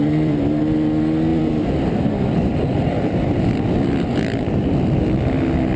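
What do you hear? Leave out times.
Dirt bike engine heard from on board, revving up and falling back over and over as the rider accelerates, shifts and backs off around a motocross track.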